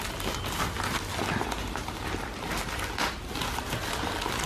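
Plastic courier mailer bag around a heavy box rustling and crinkling faintly as hands press and pick at it, with one sharp snap about three seconds in.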